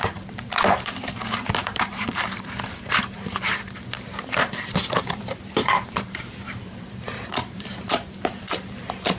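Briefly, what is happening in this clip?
Glitter slime being squeezed, stretched and poked by hand, making irregular sharp pops, clicks and wet crackling squelches.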